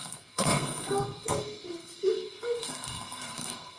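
A steel ladle knocking against the rim of a stainless steel pot a few times as milky Kashmiri pink tea is lifted and poured back into the pot, aerating it, with the splash of the pouring tea between the knocks.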